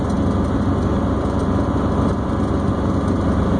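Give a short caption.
A car's engine and tyres running steadily, heard from inside the cabin while driving on a snow-covered road; the noise is low and even, with no breaks.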